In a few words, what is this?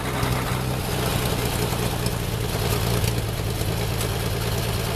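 tractor engine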